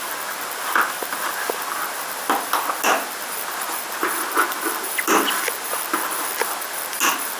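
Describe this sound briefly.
Scissors snipping through the string tied around a cardboard parcel.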